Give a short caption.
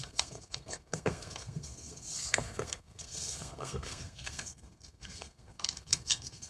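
A sheet of origami paper being folded and creased by hand: irregular crinkling and rustling, with sharp crackles as folds are pressed flat.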